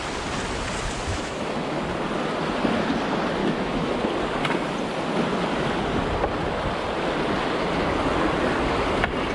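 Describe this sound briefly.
A small creek running high in rapids, its whitewater rushing steadily over rocks.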